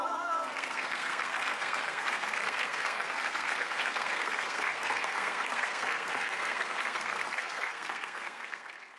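A small crowd clapping steadily, fading out near the end.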